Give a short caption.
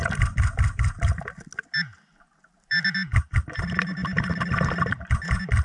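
Underwater bubbling and rumble of a diver's exhaled air, muffled through the submerged camera.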